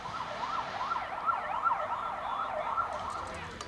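A siren wailing in a fast up-and-down sweep, several rises and falls in quick succession, starting just after the beginning and stopping shortly before the end, over a low outdoor background rumble.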